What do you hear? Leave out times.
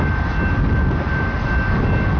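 Diesel freight locomotives rumbling as the train approaches, the sound building slightly.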